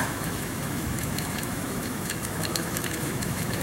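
Fast, even ticking of a 1940s Alpina pocket watch movement held close, over rubbing and handling noise as fingers turn the crown to set the hands. A short knock comes right at the start.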